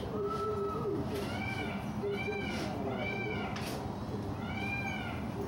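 Peafowl calling: a run of short rising-and-falling calls about half a second apart, then one more after a pause.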